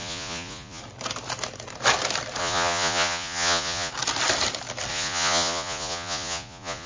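Parchment paper crinkling and rustling as it is handled, lowered into a pan with a loaf of dough on it and tucked around the loaf; the crackling comes in irregular bursts, picking up about one and a half seconds in.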